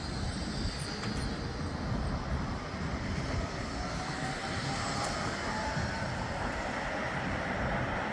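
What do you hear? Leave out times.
Bombardier Flexity 2 electric tram pulling away from a stop and passing close by: a steady rolling rumble of wheels on rail.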